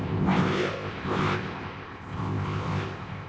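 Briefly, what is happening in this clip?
Monster truck engines revving hard and dropping back over and over, the revs rising and falling. The sound changes abruptly a few times between shots.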